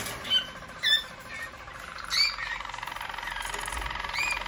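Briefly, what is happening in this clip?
Male roller canaries scuffling in a cage: wings flapping.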